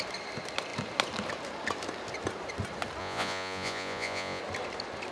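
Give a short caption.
Badminton rally.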